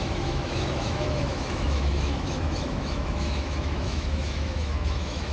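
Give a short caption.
Swallows twittering in short repeated calls over a steady low outdoor rumble, from a field recording.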